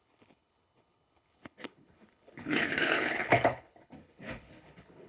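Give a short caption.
A fold-up laminate table desk being handled: a couple of sharp light clicks.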